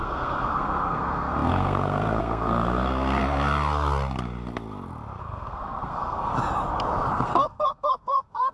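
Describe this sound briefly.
Motorcycle engines running under heavy wind rush on a helmet-mounted camera.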